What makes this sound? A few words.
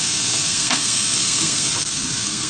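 frying pan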